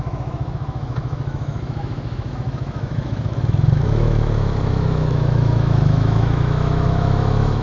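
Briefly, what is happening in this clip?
Vehicle engine and road noise while riding.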